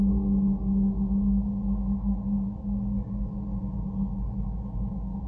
Rytmečio g., Karkiškės, Lithuania - Water tower support cable
Dual contact microphone recording of a long water tower support cable. Wind, ambience and occasional traffic sounds are droning and reverberating along the cable.